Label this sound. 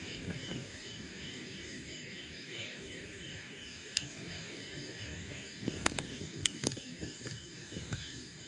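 cricket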